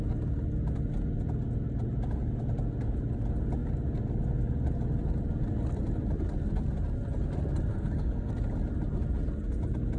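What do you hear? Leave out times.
Toyota Land Cruiser 78 series Troopy driving over a rough, rocky gravel track, heard from inside the cabin: the engine runs steadily under the low rumble of tyres and suspension on the stones.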